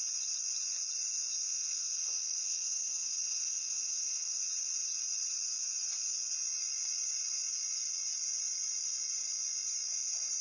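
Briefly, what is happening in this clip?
Steady high-pitched chorus of night insects such as crickets and katydids, several trilling at different pitches without a break.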